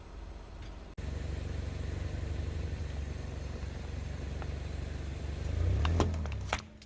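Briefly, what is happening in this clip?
A car's tyre rolls slowly over plastic toys, which crack and snap under its weight, while the car's engine runs with a steady low rumble close by. Several crushings follow one after another.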